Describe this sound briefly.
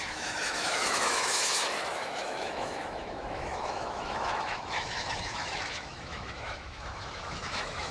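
Gas turbine engine of an Elite Aerosports Havoc SS model jet in flight.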